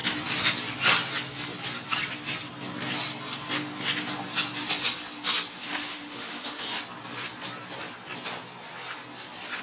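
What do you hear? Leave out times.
Dry leaf litter rustling and crackling in short, irregular bursts as macaques shift about on the ground.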